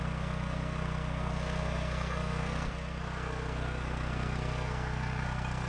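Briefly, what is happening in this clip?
Champion 7000-watt dual-fuel open-frame generator being pull-started with the choke on: a couple of recoil pulls.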